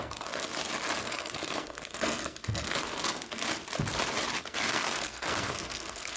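Clear plastic bags full of LEGO pieces crinkling and rustling as they are handled and lifted out of a plastic tray, with a few soft knocks about two and a half and three and a half seconds in.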